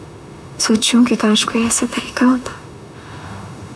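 A woman speaking softly in a hushed, near-whispered voice for about two seconds, starting about a second in; faint room hiss around it.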